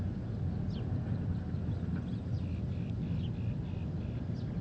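Outdoor ambience: a steady low rumble with faint, quick falling bird chirps scattered through it and a high, pulsing insect trill going on throughout.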